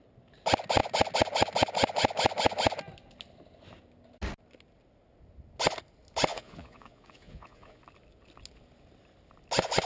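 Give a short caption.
Airsoft electric rifle (AEG) firing.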